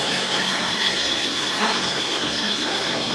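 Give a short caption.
Outdoor ambience with a steady, high, even buzz.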